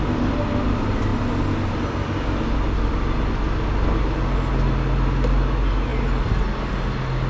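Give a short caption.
Steady low rumble of outdoor street ambience, like distant traffic.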